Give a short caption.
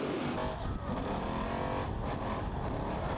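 V8 engine of a Ford Mustang RTR drift car heard onboard, running hard at high revs and swinging up and down while drifting.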